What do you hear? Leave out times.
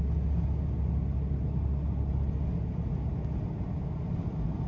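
Steady low rumble of road and engine noise heard from inside a vehicle's cabin at highway speed.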